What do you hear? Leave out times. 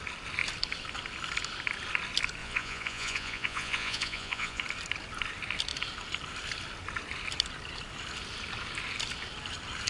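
Kayak paddle strokes splashing and river water rippling and lapping around a racing kayak, a steady wash with many small splashes and drips throughout.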